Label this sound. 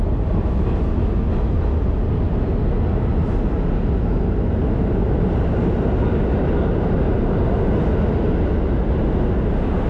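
subway train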